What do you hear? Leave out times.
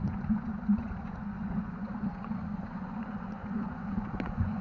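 Underwater sound picked up by a submerged camera: a steady low drone of a boat engine carried through the water.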